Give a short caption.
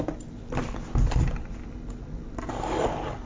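A cardboard shipping case being opened by hand: packing tape and cardboard scraping and tearing.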